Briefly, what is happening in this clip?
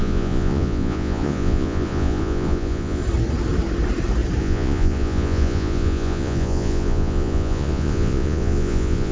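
Steady airport apron noise: a constant low rumble with a thin, steady high-pitched whine above it, from a parked jet airliner and the ground vehicles around it.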